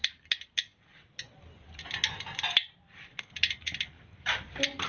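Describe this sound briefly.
Noodle-and-egg omelet frying in hot oil in a wok: irregular crackling and popping, with scattered clinks of a metal utensil against the pan.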